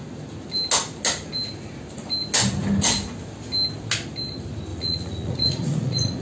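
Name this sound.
sterilizer lamp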